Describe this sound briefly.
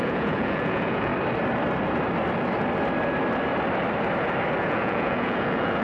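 F-35B Lightning II hovering in vertical-lift mode, its jet engine and lift fan making a loud, steady noise with faint whining tones over it.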